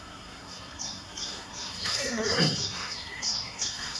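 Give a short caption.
Small birds chirping and tweeting in short scattered calls.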